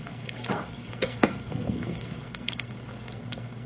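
Pork rinds (torresmo) deep-frying in a large pot of bubbling pork lard: a steady sizzle with frequent short, sharp pops.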